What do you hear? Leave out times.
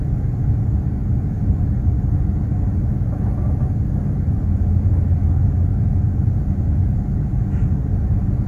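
Steady low rumble and drone of a container ship under way, its engine and hull running at an even pitch.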